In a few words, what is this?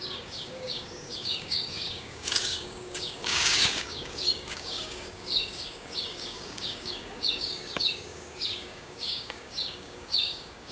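bird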